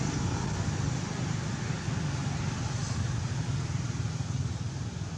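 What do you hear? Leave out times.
Steady low rumbling noise throughout.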